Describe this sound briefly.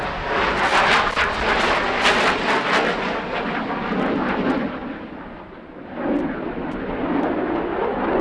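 Boeing EA-18G Growler's twin General Electric F414 turbofans on landing approach as the jet passes low overhead, loud.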